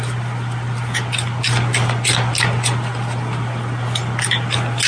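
Tarot cards being shuffled by hand: faint, irregular soft clicks and snaps of card edges, over a steady low hum.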